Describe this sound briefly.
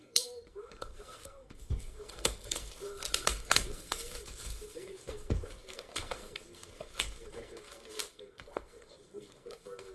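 A cardboard hobby box of basketball cards being opened and its foil card packs handled.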